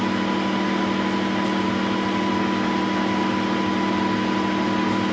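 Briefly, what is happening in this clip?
1972 Weiler Matador SV metal lathe running steadily at 800 rpm, its drive humming at several fixed pitches, while the turning tool takes a light 0.125 mm finishing cut along the spinning workpiece.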